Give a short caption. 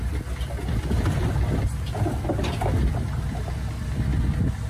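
Diesel engine of earthmoving machinery running steadily.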